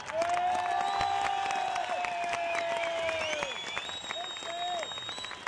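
Audience applauding, with a long drawn-out shout and high, shrill whistles over the clapping, beginning as the fiddle-and-accordion folk band's tune ends.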